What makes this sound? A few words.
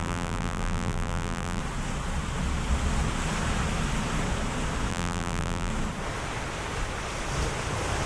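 rushing noise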